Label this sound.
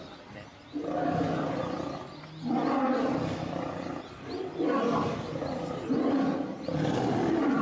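lion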